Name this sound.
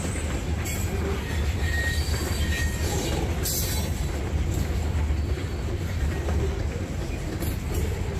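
freight train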